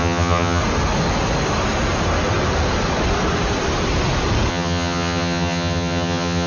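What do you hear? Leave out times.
Loud, harsh, steady noise spread evenly across all pitches, with no clear tone or rhythm.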